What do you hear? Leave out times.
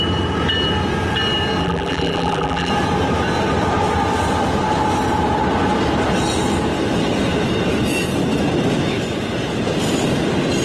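Diesel-hauled freight train approaching and passing.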